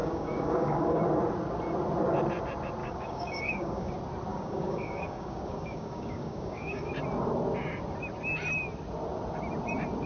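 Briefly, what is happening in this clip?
Ducks on a pond quacking, with short high bird chirps scattered through, over a steady low rumble.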